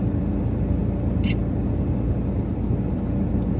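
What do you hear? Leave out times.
A vehicle's engine running steadily, a low hum that does not change.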